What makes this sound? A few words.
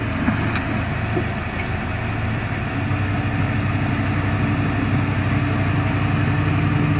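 machinery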